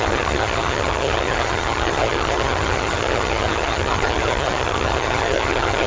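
Steady radio static hiss from an SDR receiver tuned to the ISS 145.8 MHz voice downlink, with no voice on the channel: the station is not transmitting.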